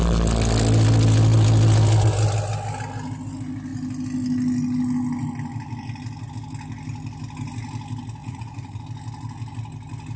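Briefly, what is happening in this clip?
2017 Camaro SS's 6.2-litre V8 running through an aftermarket full exhaust, idling shortly after a cold start.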